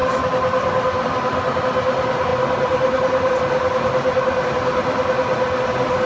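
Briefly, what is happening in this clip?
Fellows 3 x 48 rack shaper running.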